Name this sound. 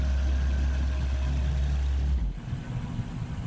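boom lift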